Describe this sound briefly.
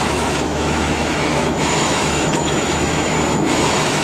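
Flatbed direct-to-garment T-shirt printer running.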